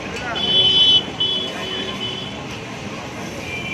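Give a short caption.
Busy street traffic noise with vehicle horns.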